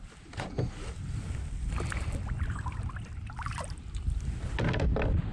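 Knocks and clatters of a just-caught bream and gear being handled in a small plastic fishing boat, with a cluster of louder clunks about four and a half seconds in, over a steady low rumble.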